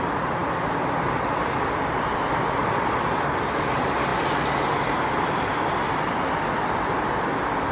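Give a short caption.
City street traffic noise: a steady wash of passing motor vehicles and tyres on the road.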